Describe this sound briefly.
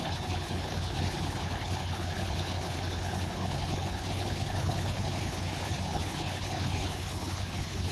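Sand-dredger pump engine running steadily with a low drone, over the rush of a water jet and wet sand slurry being sucked up the suction pipe.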